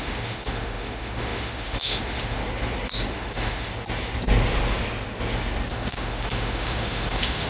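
A metal baking tray clacking as it is slid into an electric cooker's oven: two sharp clacks about 1.5 and 2.5 seconds in, lighter clicks after them, and a dull thump about halfway through as the oven door is shut.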